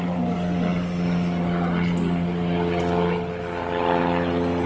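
Steady engine drone of constant pitch, growing louder from about three seconds in.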